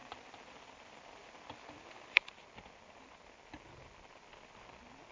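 Steady hiss of rain falling on a lake surface, with a few sharp clicks, the loudest one about two seconds in.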